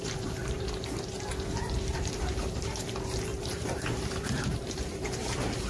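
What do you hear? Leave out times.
Litter of four-week-old golden retriever puppies eating wet food from stainless steel bowls.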